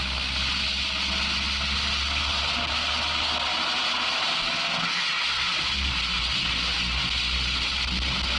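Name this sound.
truck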